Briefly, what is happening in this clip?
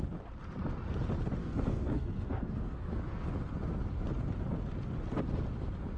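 Wind buffeting the camera's microphone on a moving moped: a loud, steady rushing rumble.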